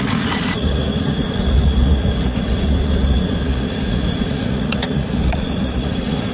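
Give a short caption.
Coleman propane camp stove burner running with a steady low rush under a pot of heating water.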